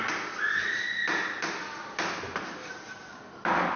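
Chalk tapping and scraping on a blackboard while writing: a run of sharp taps, a short high squeak about half a second in, and a louder knock near the end.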